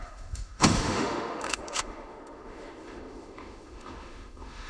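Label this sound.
rifle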